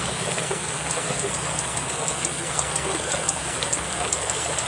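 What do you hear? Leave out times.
Small shallow stream rushing and splashing steadily over its bed, a constant watery rush.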